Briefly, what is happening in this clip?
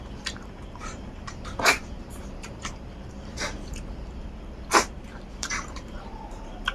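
Close-up eating sounds: wet mouth clicks and smacks while chewing rice and snail curry eaten by hand.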